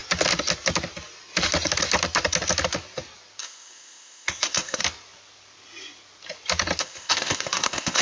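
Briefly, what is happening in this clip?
Typing on a computer keyboard.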